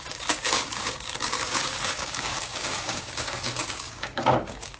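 Small plastic popsicle sticks and their packaging being handled, making irregular rapid clicking and crinkling, with one louder knock about four and a half seconds in.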